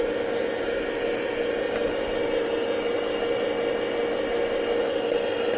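Weston Deluxe electric tomato strainer's motor running with a steady whirring hum while tomatoes are pushed down its hopper with the plunger and pressed through the screen. One light click near the end.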